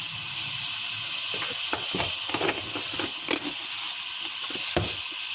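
Tomato-and-yogurt masala frying in a pot with a steady sizzling hiss, with a few light clicks scattered through.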